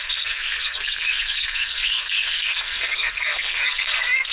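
A flock of flamingos calling: many short, overlapping goose-like honks and chatter.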